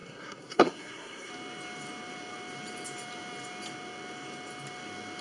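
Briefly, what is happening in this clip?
Eating at a table: scattered light clicks and clinks of cutlery and food being handled.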